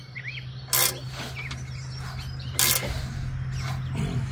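Two sharp metal clacks about two seconds apart from a hand wrench turning an exhaust expander tool inside the exhaust pipe, stretching the pipe end to fit. A steady low hum runs underneath, and birds chirp faintly near the start.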